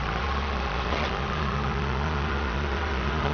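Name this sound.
backhoe engine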